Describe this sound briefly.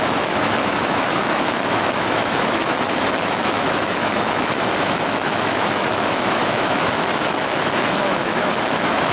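Heavy rain pouring down onto floodwater, a steady dense hiss.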